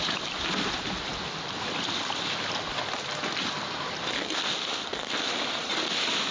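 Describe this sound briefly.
Water running and splashing, with many small irregular clicks and knocks.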